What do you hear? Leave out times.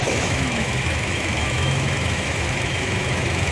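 Honda Jazz GE8's four-cylinder engine idling steadily with its hood open, a low even hum, with a few faint clicks now and then.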